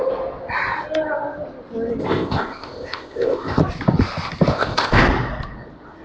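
Brief indistinct voices, then scattered knocks and rustles from a laptop being carried and handled while walking, with the loudest knock about four and a half seconds in.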